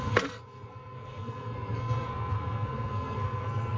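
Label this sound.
machine hum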